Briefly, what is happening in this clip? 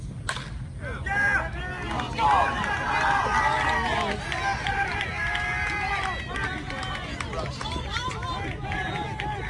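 Ballpark sound.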